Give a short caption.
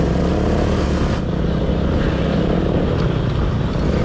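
Motor scooter running steadily while being ridden along a road, with a low rumble of engine, road and wind noise.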